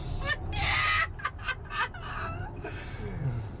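Men laughing hard inside a moving car, in short breathy bursts over a steady low rumble of tyre and road noise. There is no engine sound from the electric drive.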